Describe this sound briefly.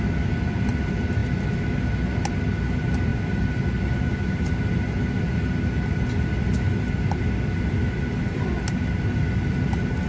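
Cabin noise of a Boeing 737-800 on the ground with its CFM56 engines at idle: a steady low rumble with a thin steady high whine over it, and a few faint clicks.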